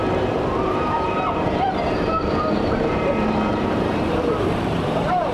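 Passers-by talking over a steady drone made of several held tones.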